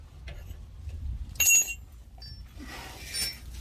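A sharp metallic clink with a short ring about one and a half seconds in, as the steel exhaust hanger is forced onto the muffler bracket, followed near the end by softer metal scraping.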